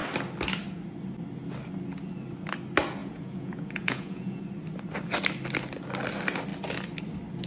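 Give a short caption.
Plastic food packet crinkling and rustling as it is handled, in bursts, with light clicks as diced ham is tipped into a glass bowl. A steady low hum runs underneath.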